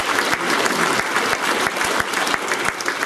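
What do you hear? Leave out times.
A large audience of schoolchildren applauding.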